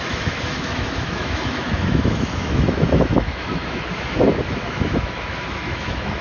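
Wind buffeting the microphone in irregular gusts, over a steady low rumble of airport ground noise with a faint, steady high whine.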